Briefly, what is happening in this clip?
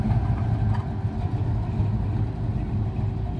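Chevrolet V8 muscle-car engine idling with a steady, deep burble.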